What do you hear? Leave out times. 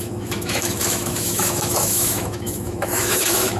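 Plastic sleeve crinkling and cardboard packaging rustling as a boxed laptop is slid out and handled.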